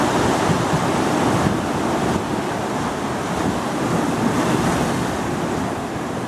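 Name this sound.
ocean waves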